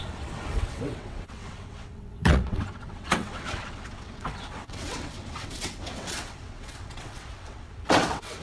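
Knocks and bangs of someone coming in through a door: a loud bang about two and a half seconds in and another, the loudest, about eight seconds in, with a smaller knock and lighter rattles between.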